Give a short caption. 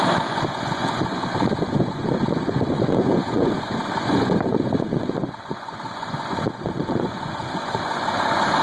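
Truck engine running steadily while the truck-mounted bridge inspection lift's platform boom is moved; the level rises and falls.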